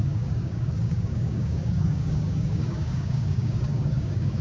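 A steady low rumble that stays even and unchanging throughout.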